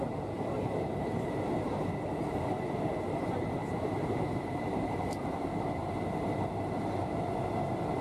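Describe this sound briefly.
Inside a class 319 electric multiple unit running at speed: a steady rumble from the wheels on the track.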